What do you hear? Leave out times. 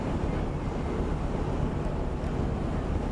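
Steady engine drone and road noise of a coach, heard from inside its cabin while it drives along a highway.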